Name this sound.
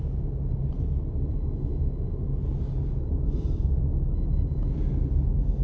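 traffic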